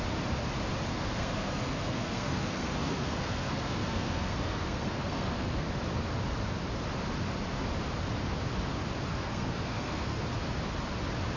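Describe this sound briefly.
Mountain river rushing.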